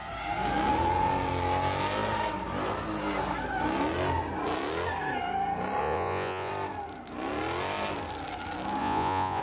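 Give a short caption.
A car doing donuts: its tyres squeal in a wavering high tone while the engine revs up and down over and over.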